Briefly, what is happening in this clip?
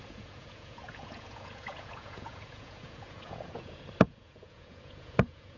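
Wooden flashboards knocking sharply against the slots of a metal water-control flume as they are set in to hold water back in a cranberry bed, about eight separate knocks. Underneath, the steady rush of water spilling over the boards.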